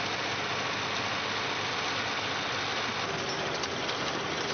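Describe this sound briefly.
Penta TMR feed mixer running while it unloads feed through its hydraulic-driven discharge conveyor.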